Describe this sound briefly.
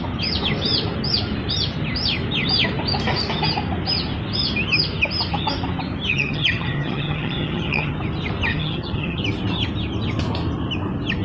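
Free-range chickens clucking.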